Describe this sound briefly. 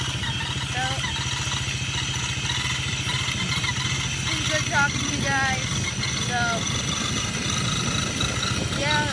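A 110cc quad's small single-cylinder engine running as it is ridden.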